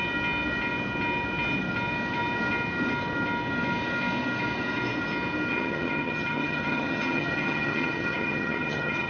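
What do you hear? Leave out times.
Doublestack container freight train rolling slowly past, its wheels rumbling and clattering on the rails. A steady high-pitched ringing made of several tones runs through it.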